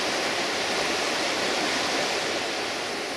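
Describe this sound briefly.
Steady outdoor rushing ambience.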